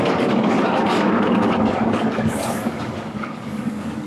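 Vertically sliding chalkboard panels pushed by hand, rumbling along their tracks as they pass each other. A steady rolling noise with a low hum fades away over the second half.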